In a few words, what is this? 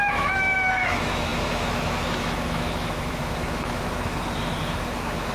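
rooster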